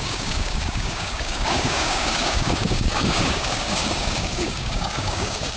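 Fast muddy water rushing out of a concrete culvert pipe and churning around a man's legs as he wades through it, a steady noisy rush with wind rumbling on the microphone.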